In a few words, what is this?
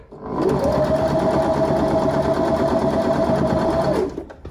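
sewing machine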